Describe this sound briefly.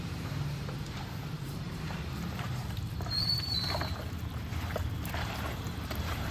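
Gloved hand squishing and turning yogurt-marinated chicken pieces in a plastic bowl, faint soft wet scraping over a steady low rumble.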